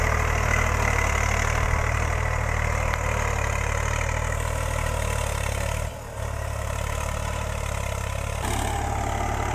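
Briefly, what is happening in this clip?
Eicher 485 tractor's three-cylinder diesel engine running steadily under load while pulling a tine cultivator through the soil.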